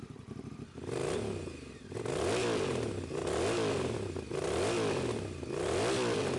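Honda Rebel 1100's parallel-twin engine through a new Vance & Hines exhaust, idling and then revved in five quick throttle blips about a second apart, each rising and falling in pitch.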